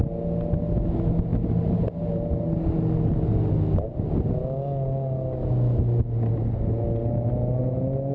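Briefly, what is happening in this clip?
Honda S2000's four-cylinder engine driving along a winding road.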